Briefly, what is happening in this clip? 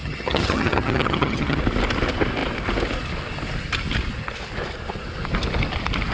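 Wind buffeting a helmet-mounted GoPro's microphone as a mountain bike descends a rough trail, with a steady stream of rattles and knocks from the bike and its tyres over roots and rocks.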